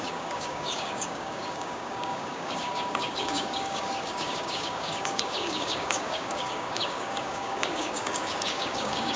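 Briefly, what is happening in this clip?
Feral pigeons (rock doves) cooing.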